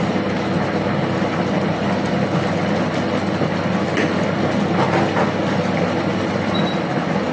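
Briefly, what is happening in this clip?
Sardine sauce simmering in a frying pan on an electric cooktop, a steady bubbling hiss over a low electrical hum, broken by a few sharp clicks and knocks.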